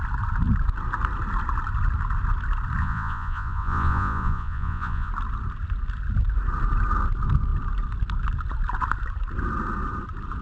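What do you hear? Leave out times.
Muffled underwater water noise picked up by a camera in a waterproof housing held by a swimming snorkeler.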